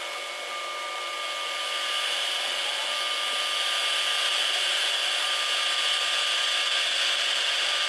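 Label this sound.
background hiss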